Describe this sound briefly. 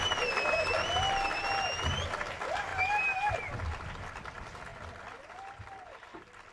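Audience applauding and cheering after a live jazz number.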